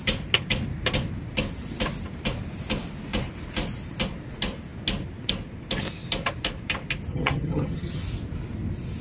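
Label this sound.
paint roller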